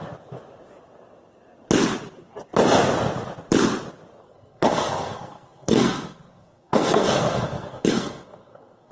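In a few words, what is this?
fireworks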